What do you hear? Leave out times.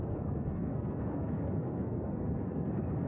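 Steady wind rumble on the microphone while moving along the roadside.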